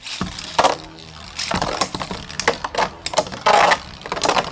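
Storm Pegasus and Lightning LDrago Metal Fight Beyblades launched into a plastic stadium and clashing. A run of sharp metal clacks and rattles as the spinning tops hit each other and the stadium, loudest about four seconds in.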